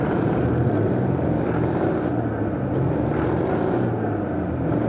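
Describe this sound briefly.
Detroit Diesel 6V71 two-stroke V6 diesel running with its valve cover off.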